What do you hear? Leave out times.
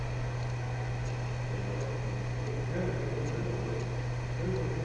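Steady low hum and room noise, with faint murmured voices in places.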